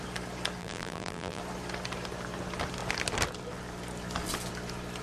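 Aquarium water trickling over a steady electrical hum, with scattered crackles and a short burst of splashing and rustling about three seconds in, as fish are let out of a floating plastic bag into the tank.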